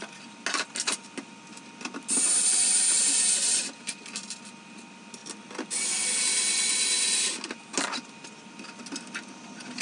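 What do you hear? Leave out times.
Light clicks and taps of 3D-printed PLA planks and small M3 screws being handled.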